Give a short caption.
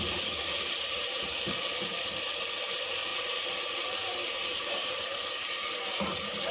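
Chicken pieces sizzling as they are spooned into a preheated clay handi with a little oil in it, with a metal spoon knocking against the pots now and then.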